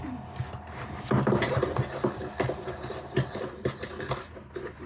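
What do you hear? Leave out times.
A lollipop knocking and rubbing against a plastic bowl of candy powder.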